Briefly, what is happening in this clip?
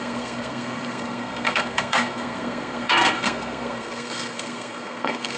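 Kitchen utensils and dishes clinking and clattering.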